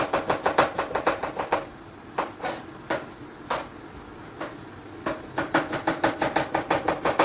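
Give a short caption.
Kitchen knife chopping quickly on a cutting board.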